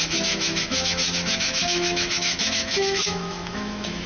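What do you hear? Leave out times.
Fine 500-grit sandpaper rubbed by hand in quick back-and-forth strokes over an antique wooden marking gauge, in several bouts with short pauses between them. The light sanding is only polishing and cleaning the surface.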